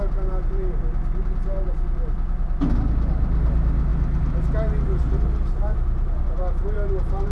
schenkenschanz, ferry
On the small ferry boat that transports passengers from Düffelward through a small Rhine arm to the Rhine island with the village Schenkenschanz. The sound of the boat motor and the ferry shipman talking to his passengers. At the end the sound of the metal ramp touching the concrete landing area.
soundmap d - social ambiences and topographic field recordings